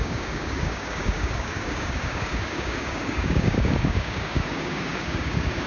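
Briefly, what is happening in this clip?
A small stream rushing steadily through its channel.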